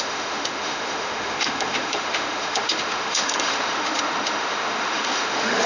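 Scattered light metallic clicks and taps from a new front wheel hub assembly and its mounting bolts being handled and started by hand. The sharpest click comes about three seconds in.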